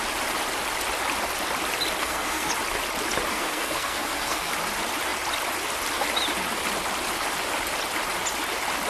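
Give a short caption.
Water in a stream flowing steadily and evenly.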